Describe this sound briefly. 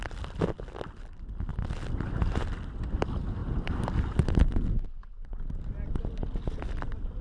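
Kayak paddles churning and splashing lake water in hard strokes, with spray pattering sharply against the camera close by and wind buffeting the microphone.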